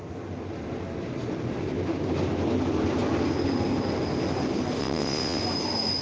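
Diesel locomotive and passenger carriages running along the platform, growing louder as they close in, with a thin high squeal setting in about halfway through.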